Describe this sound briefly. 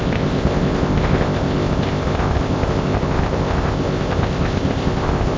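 Loud, steady wind rush buffeting an action camera's microphone as a road bike descends at speed.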